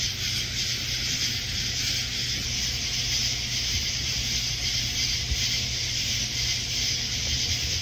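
Steady hiss with a low hum underneath, with no distinct events.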